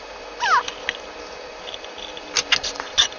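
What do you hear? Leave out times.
Metal tube-tester panel being fitted into its steel case and screwed down.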